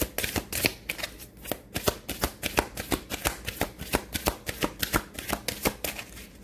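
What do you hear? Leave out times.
A deck of Romance Angels oracle cards being shuffled by hand.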